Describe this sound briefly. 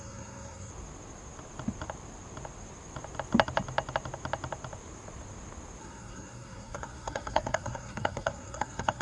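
A steady, high-pitched insect trill, typical of crickets, with honey bees buzzing close by in three stretches.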